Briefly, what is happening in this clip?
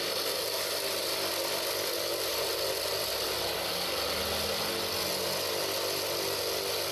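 Electric drill motor running steadily with a high hum, its small bit boring rivet holes through wooden knife-handle scales.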